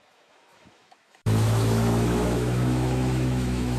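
A quiet first second and a half, then a sudden jump to a loud, steady, close-up engine hum from a motorbike riding through floodwater.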